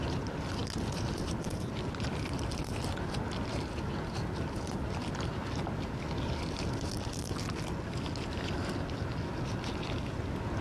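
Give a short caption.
Close-miked rustling of disposable gloves and fresh herb leaves as the leaves are picked apart, with scattered sharp clicks and taps over a steady hiss.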